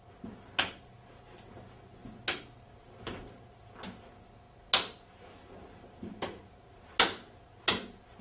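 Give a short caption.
Bare hands slapping against hands and forearms in a repeated blocking drill.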